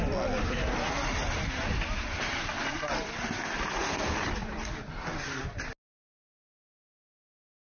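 Indistinct voices over a steady rumbling outdoor noise, cutting off abruptly to dead silence about five and a half seconds in.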